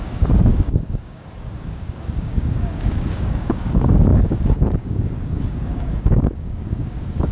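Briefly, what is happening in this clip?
Wind buffeting the microphone of a camera mounted low on a moving Gotway electric unicycle, mixed with the rumble of the wheel on pavement.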